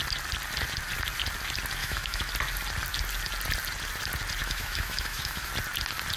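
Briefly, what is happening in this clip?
An egg frying in a pan, heard close up: a steady sizzling hiss with scattered sharp pops and crackles from the bubbling white.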